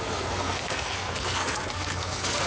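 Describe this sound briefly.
Water splashing and trickling, with many quick, irregular small splashes.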